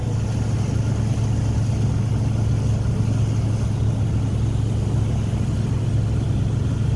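Motorboat engine running steadily at speed, a constant low drone, under an even rush of wind and churning wake water.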